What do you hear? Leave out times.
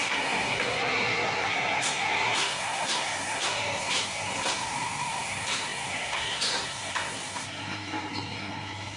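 Wood lathe motor running with a steady hum while a hand-held turning tool cuts the spinning wooden sofa leg, throwing off shavings. Irregular sharp clicks and knocks come from the tool against the wood throughout.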